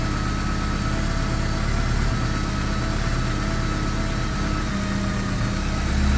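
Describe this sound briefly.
Porsche 944's water-cooled inline-four engine idling, just after its cam housing, timing and intake manifold were reassembled.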